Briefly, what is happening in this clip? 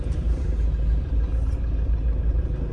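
Mahindra Scorpio heard from inside the cabin as it moves off: a steady low engine and road rumble.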